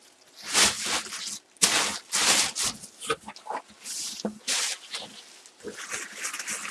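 Cardboard box packaging being handled: irregular rustling and scraping in short bursts with brief pauses between them.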